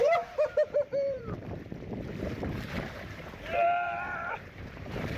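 Water rushing and splashing down a water slide around a rider, heard close up from a phone held in the spray. A few short pitched sounds break through near the start, and a longer one comes about three and a half seconds in.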